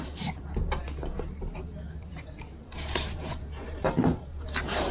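A cardboard retail box being handled while its seal is slit with a folding multitool: a few sharp taps and knocks, then scraping bursts about three seconds in and again near the end.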